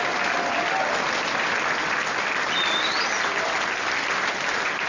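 Theatre audience applauding steadily, dense clapping.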